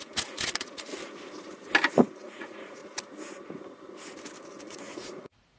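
A small brass padlock being rubbed in a cloth, with rustling and small metal clicks and a louder knock about two seconds in. The handling cuts off abruptly near the end.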